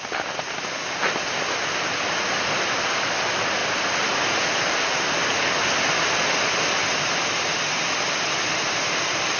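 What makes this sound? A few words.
river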